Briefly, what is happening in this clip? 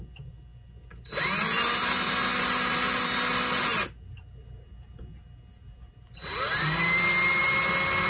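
Electric drill boring a small hole through the metal housing of a Telechron clock rotor.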